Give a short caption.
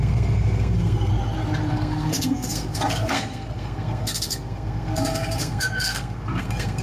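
Daewoo Solar 280LC-III excavator's diesel engine running steadily under load as its steel tracks climb onto a lowboy trailer, with scattered sharp metallic clanks and short squeaks from the tracks on the steel ramp and deck.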